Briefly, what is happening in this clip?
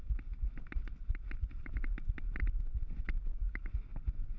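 Mountain bike running fast down a dirt and gravel trail: a steady rumble of wind on the microphone under constant rattling and clatter from the tyres on the rough surface and the bike's parts.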